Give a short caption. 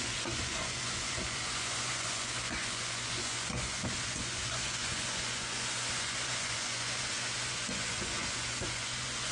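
Cabbage, broccoli, carrots and green beans stir-frying in a hot pan: a steady sizzle, with the spatula clicking and scraping against the pan now and then as they are tossed.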